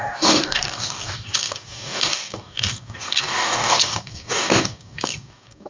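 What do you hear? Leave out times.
Eating charcoal-grilled fish by hand: irregular crunches and crackles as fingers pull apart the charred skin and flesh on paper, along with chewing.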